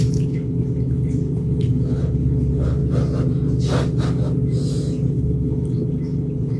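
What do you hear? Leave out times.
Fingers peeling a cooked shrimp, with a few soft shell clicks and rustles and some breaths through the nose, over a steady low hum.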